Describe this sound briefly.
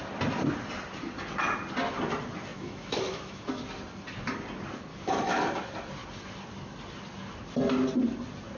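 Metal cooking pots clanking and knocking as they are handled and set down, with water running from a tap into a pot.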